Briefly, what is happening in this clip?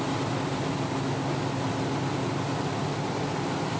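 Motorboat running at speed: a steady low engine hum under the loud, even rush of the churning wake.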